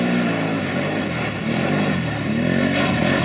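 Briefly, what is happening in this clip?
Can-Am Renegade 1000 ATV's V-twin engine revving up and down again and again as the quad is driven hard.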